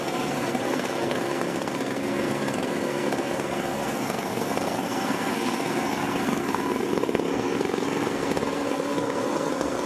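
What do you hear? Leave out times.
47cc two-stroke pocket bike engine running steadily on a rich break-in oil-and-gas mixture, through a leaky expansion-chamber exhaust pipe.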